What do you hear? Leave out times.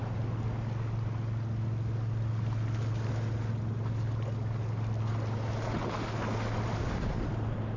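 Small waves washing and splashing against jetty rocks, with wind buffeting the microphone.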